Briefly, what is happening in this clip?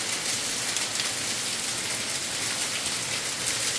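Water from a small waterfall falling down a rock face and spattering onto stones.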